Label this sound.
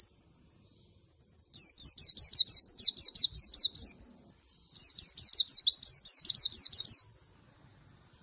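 white-eye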